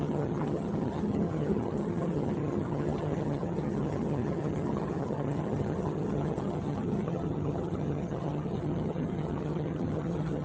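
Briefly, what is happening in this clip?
Whirlpool bathtub jets running: water churning and bubbling over the steady hum of the jet pump motor.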